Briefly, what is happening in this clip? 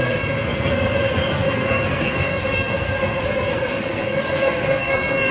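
Double-stack intermodal container train rolling past at speed: a steady rumble of well cars and wheels on rail.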